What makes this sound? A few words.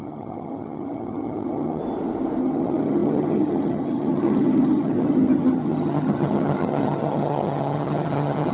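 freight train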